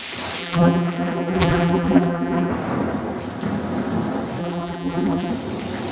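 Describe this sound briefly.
Heavy downpour hissing steadily.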